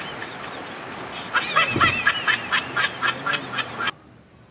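A bird calling in a quick run of short, chirping notes, several a second, starting about one and a half seconds in and cutting off suddenly near the end.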